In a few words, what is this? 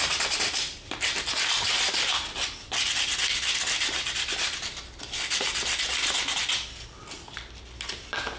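sandpaper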